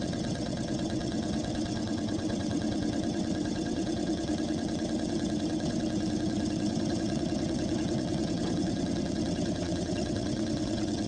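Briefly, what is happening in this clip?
Newman-type electric motor prototype running on 9 V batteries as it starts up.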